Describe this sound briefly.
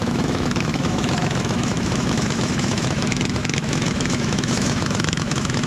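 Racing go-kart's single-cylinder Predator 212 engine running at steady low revs, unbroken and at an even level, during a yellow-flag caution.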